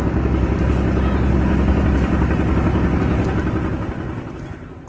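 A passing motor vehicle's engine hum, growing louder over the first couple of seconds and then fading away toward the end.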